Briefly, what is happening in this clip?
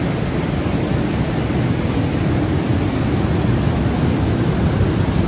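Rushing whitewater of a mountain river and its rocky cascade: a steady, unbroken roar of water.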